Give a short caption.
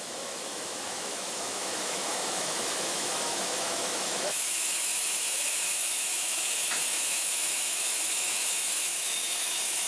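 Railway workshop machinery noise in several abruptly cut clips.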